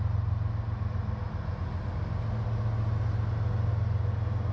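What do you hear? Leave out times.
Diesel engines of CSX GE freight locomotives working slowly past over a viaduct at about 10 mph.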